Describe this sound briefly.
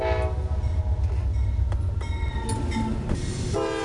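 Diesel freight locomotive's air horn blowing one long, steady blast of several notes at once for a grade crossing, over the heavy rumble of the train.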